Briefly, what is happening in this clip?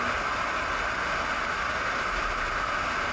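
Steady rushing roar of a thin sheet of water jetting up the slope of a FlowRider surf-wave machine, even and unchanging throughout.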